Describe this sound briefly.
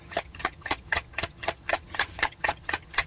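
A deck of tarot cards being shuffled hand over hand.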